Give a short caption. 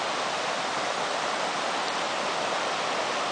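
Rushing mountain creek water tumbling over rocks.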